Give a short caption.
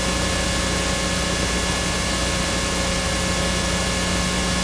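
Steady hiss and electrical hum with several steady tones and no other sound: the noise floor of an analogue video tape with no recorded sound.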